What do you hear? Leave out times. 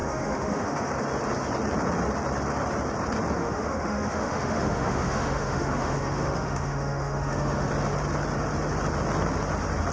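Rain falling on the roof and windows of a Mitsubishi L300 van, heard from inside the cab as a steady rushing noise, with the van's engine running underneath.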